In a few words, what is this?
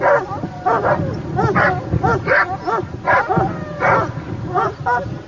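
dog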